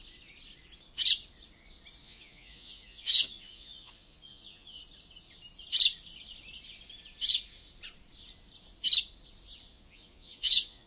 Vions, France - An hour in Vions village with sparrows, during a long summer evening
We are in a small village of Savoy, France. A bucolic garden focus everything beautiful and pleasant you can think about evoking a warm summer evening. After a tiring very hot day, crushed by weariness, come with us, rest on the terrace under the linden tree. Gradually a delicate freshness returns. You will be cradled by the sparrows, and progressively arrives the summer months nightlife : frogs and locusts.
Au sein de ce petit village, un écart bucolique comporte tout ce qu'il peut exister de beau et d'agréable en une belle soirée chaude d'été. Après une journée harassante de chaleur et écrasé par la fatigue, venez vous reposer sur la terrasse, sous le tilleul, avec peu à peu une sensible fraicheur qui revient. Vous serez bercés par les piaillements des moineaux, qui graduellement s'éteignent en vue de laisser la place à la vie nocturne des mois estivaux : les grenouilles et les criquets.
June 2017